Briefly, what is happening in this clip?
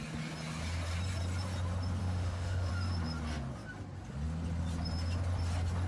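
Komatsu D51PX bulldozer's diesel engine running under load, its pitch climbing, falling and climbing again several times as the revs change. Faint intermittent high squeaks sound over the engine.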